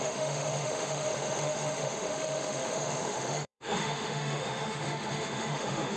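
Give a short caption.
Metal lathe running steadily while a boring bar cuts inside a spinning workpiece to internal-thread size, a continuous machine hum with a steady whine.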